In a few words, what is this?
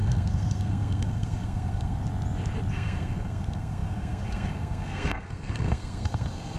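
engine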